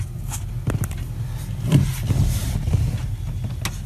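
Handling noises under a pickup's dash: scattered clicks and brief rustling as hands and the camera brush past wiring and trim, busiest about two seconds in, over a steady low hum.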